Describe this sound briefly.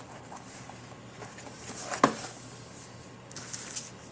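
Foil trading-card packs rustling and shuffling as they are handled and stacked on a desk.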